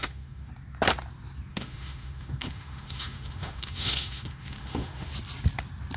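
Tools and a wooden block being handled and set down on a paved path: a few scattered light knocks and clicks, the loudest about half a second in, over a faint steady low hum.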